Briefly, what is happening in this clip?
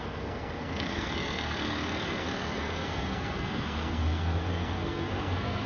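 Cabin sound of a Vienna ULF B low-floor tram standing or barely moving: a steady hum and hiss from its onboard equipment.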